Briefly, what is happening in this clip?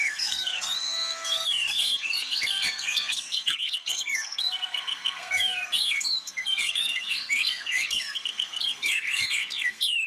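Caged orange-headed thrushes singing: a dense stream of fast, varied chirps and warbled phrases, several birds overlapping.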